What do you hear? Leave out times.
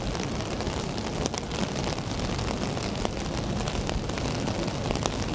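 Steady rain falling on a city street, a dense hiss of rain with many small drop ticks.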